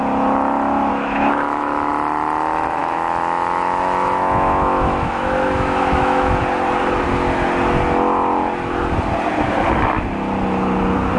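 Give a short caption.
A Ford Mustang's engine heard from inside the cabin while driven hard on a race track. Its note climbs and falls again and again, with several sudden drops in pitch.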